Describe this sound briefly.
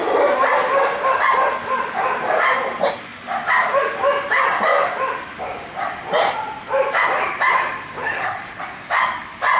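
A dog barking over and over, in runs with brief pauses.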